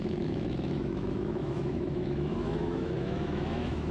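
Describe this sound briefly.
Yamaha Banshee 350 quad's twin-cylinder two-stroke engine running hard at speed. It holds a steady high note.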